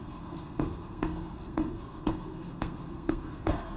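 Chalk writing on a chalkboard: a run of sharp taps and short scrapes, about two a second, as letters are written.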